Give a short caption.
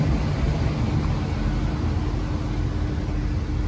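Steady hum and hiss of a large showroom hall's air handling, with a faint steady tone held underneath.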